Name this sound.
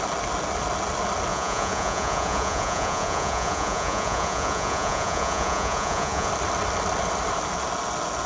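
model locomotive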